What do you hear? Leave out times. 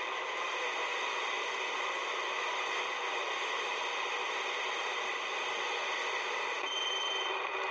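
Dynascan-built base-station CB radio hissing with steady open-channel static while tuned to channel 6 during skip, between transmissions.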